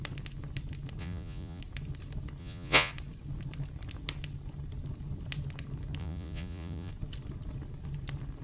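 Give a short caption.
Wood campfire crackling: frequent small snaps over a steady low rumble.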